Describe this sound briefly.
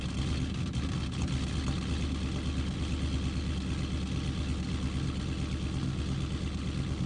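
Straight-piped Audi S4's 4.2-litre V8 exhaust running steadily at an unchanging engine speed.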